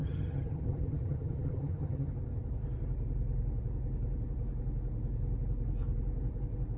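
A Toyota Corolla's 1.8-litre four-cylinder engine running with a steady low rumble, heard from inside the cabin, while it misfires on all four cylinders.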